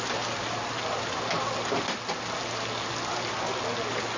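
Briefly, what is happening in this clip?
Rice noodles, bean sprouts and vegetables sizzling on a hot flat stainless-steel griddle, a steady hiss with a few light knocks.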